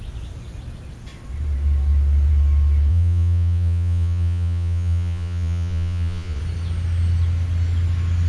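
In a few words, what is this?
rumble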